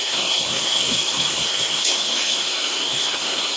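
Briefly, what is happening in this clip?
Live steam injector running and feeding water into a small boiler at about 20 psi, a steady high hiss. It is still feeding even with the fire out and the pressure falling.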